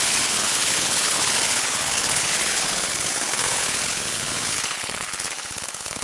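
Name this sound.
firecrackers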